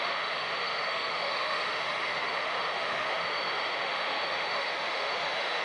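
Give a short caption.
Boeing 767 airliner taxiing, its twin turbofan engines running steadily with a high whine over the rush of jet noise.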